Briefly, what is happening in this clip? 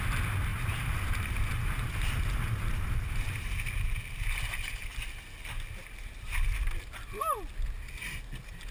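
Wind buffeting an action camera's microphone and mountain bike tyres rumbling over a gravel track at speed.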